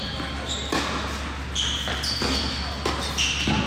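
Tennis rally on an indoor court: a sharp racket-on-ball hit about a second in, then softer hits and ball bounces. Short high squeaks from players' shoes recur throughout.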